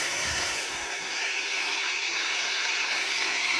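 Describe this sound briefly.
Electric motors of a Huina radio-controlled model excavator whining steadily as it digs and swings. The pitch dips and slides again and again as the boom, arm and bucket move under load.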